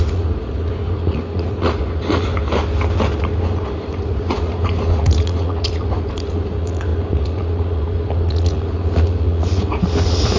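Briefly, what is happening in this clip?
A person chewing and biting a crisp ice cream cone close to the microphone: scattered small crunches throughout.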